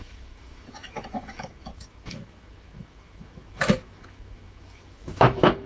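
Snap ring pliers fitting a retaining ring into the top of a RockShox Reba fork's upper tube, with light clicks and rustling. There is a sharp metallic click about three and a half seconds in, then two louder clicks close together near the end.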